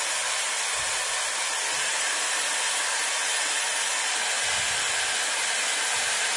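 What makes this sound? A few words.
heat gun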